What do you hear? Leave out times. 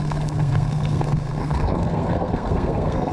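Underwater sound picked up through a camera housing.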